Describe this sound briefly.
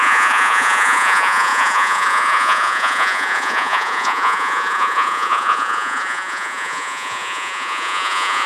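Diesel-hydraulic shunter engine sound from the DCC sound decoder in a Hornby OO-gauge Sentinel 0-6-0DH model, played through a small ESU Sugarcube speaker, its engine note slowly shifting in pitch.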